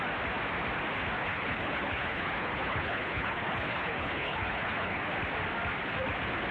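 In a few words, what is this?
audience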